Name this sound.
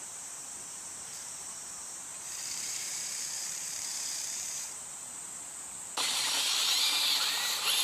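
toy motor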